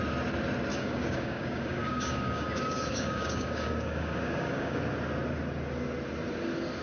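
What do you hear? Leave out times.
Caterpillar tracked excavator's diesel engine running steadily with a thin high whine, while brick and metal demolition debris clanks and crunches now and then.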